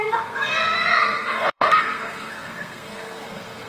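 A young child's high-pitched voice calling out for about the first two seconds, broken by a sudden brief dropout, then only a steady background hum.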